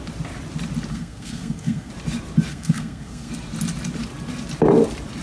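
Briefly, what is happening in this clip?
Hand mixing flour and water in a bowl for sfenj dough: quiet, irregular patting and rubbing in the damp flour.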